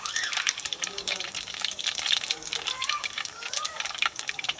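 Cumin seeds crackling and popping in a hot clay pot over a wood fire, a dense run of fine crackles. Faint voices in the background.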